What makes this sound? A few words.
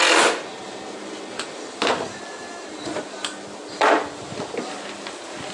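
cordless drill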